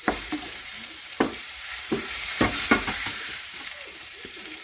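Peppers and onions sizzling in hot oil in a skillet while a spatula scrapes and knocks against the pan, several sharp scrapes in the first three seconds, as the vegetables are lifted out.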